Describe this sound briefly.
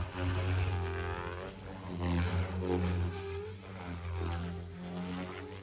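Goblin RAW 500 radio-controlled helicopter in flight: the rotor and drive make a loud, steady buzz, and its pitch glides up and down as the helicopter manoeuvres and passes.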